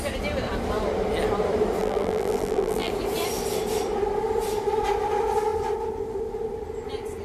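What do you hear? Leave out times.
London Underground train running, heard from inside the carriage.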